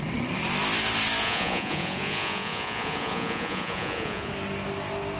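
Two drag cars, a classic Chevrolet Chevelle and a Fox-body Ford Mustang, launching off the line together, their engines climbing steadily in pitch as they accelerate away. The pitch drops once about four seconds in, then the engines run on more steadily down the track.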